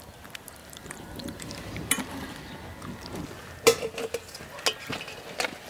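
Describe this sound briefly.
Hands squelching wet marinade into fish and meat, with small clinks against a steel bowl.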